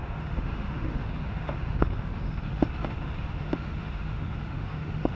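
Steady low rumble of wind buffeting the microphone, with a few faint short clicks scattered through.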